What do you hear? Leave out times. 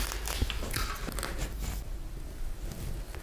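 Leafy black cat pussy willow branches and ivy foliage rustling and crackling as they are bent and tucked into the pot, in irregular bursts with a few sharp snaps.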